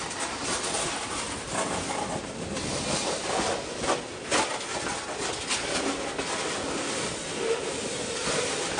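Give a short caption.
Freight train tank cars rolling past close by: steel wheels rumbling and clattering along the rails, with a few sharp clicks as wheels cross rail joints.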